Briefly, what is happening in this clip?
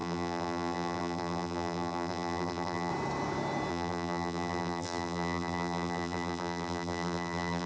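Southeastern Class 376 Electrostar electric multiple unit pulling out of the platform and running away, its rumble slowly fading.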